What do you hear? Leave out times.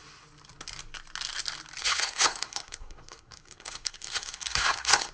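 Foil trading-card packs (2018-19 Donruss Optic basketball) being handled, torn open and crinkled by hand, in irregular bursts of tearing and rustling.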